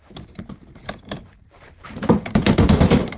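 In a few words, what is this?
hammer and punch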